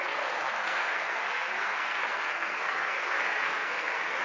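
Audience applauding a stand-up comedian's punchline: steady, even clapping with no pauses.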